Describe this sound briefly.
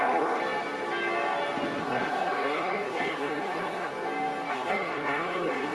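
Church bells ringing.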